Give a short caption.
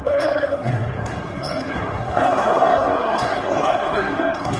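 Live volleyball rally in a gymnasium: players and spectators shouting and calling out over a steady crowd din, with sharp thuds of the ball being hit, all echoing in the hall.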